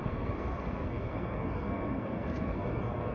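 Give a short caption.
Distant Antonov An-225 taxiing, its six turbofan engines giving a steady whine over a rough, rushing rumble.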